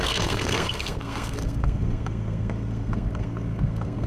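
Handling noise from the camera being tumbled and grabbed: rough rushing and rubbing for about the first second, then it settles into light irregular clicks and knocks over a faint low steady hum.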